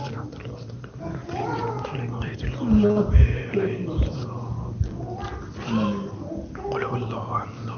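Soft, murmured recitation of Quranic verses under the breath, close to a microphone, over a steady low hum. A brief low thump about three and a half seconds in.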